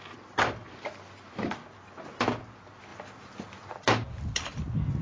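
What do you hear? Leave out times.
Sharp hollow knocks and clatters as fiberboard grenade packing tubes are picked up and set down on a counter, about seven in all, spread unevenly.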